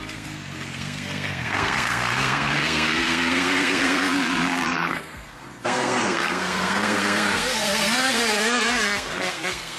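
Motocross dirt bike engine revving up and down hard as the bike rides the track. The revs rise and fall repeatedly and drop away for under a second about five seconds in.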